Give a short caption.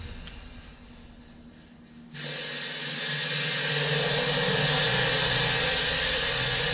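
23-inch Red Cymbals flat china cymbal ringing in a continuous dense wash.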